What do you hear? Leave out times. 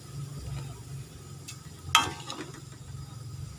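Hot cooking oil sizzling faintly in a wok over a steady low hum.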